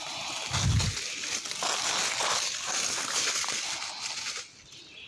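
Footsteps crunching and rustling through dry leaf litter and undergrowth on the woodland floor, with a low thump about a second in. The steps die away near the end.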